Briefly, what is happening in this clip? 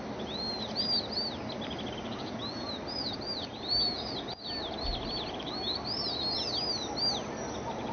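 Many small birds chirping: quick arched chirps in repeated runs, over a steady background hiss.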